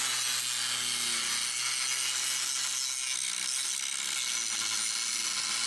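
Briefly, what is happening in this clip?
Angle grinder with an abrasive wheel grinding down the head of a rusted steel frame rivet on a Ford F-150's coil spring tower. It makes a steady harsh rasping hiss.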